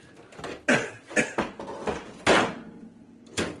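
Clunks and rattles from a dishwasher drawer and its wire dish rack being handled and pulled out, with four sharp knocks spread about a second apart.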